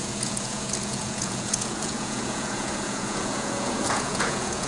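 Meccano model crawler tractor's voltage-driven engine and clutch running quietly: a faint, steady hum with light mechanical noise from the turning clutch plates.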